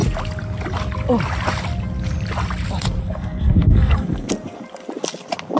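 Bare feet squelching and sloshing through soft pluff mud and shallow water, with a louder thump about three and a half seconds in. A low steady rumble underneath drops away near the end.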